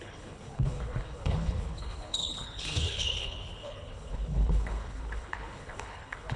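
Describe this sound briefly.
Voices talking in a sports hall, with scattered sharp clicks of table tennis balls from play at other tables.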